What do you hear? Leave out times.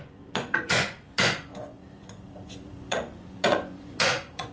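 Hand hammer blows driving a new seal down a 1944 Ford 2N tractor axle shaft toward its seat.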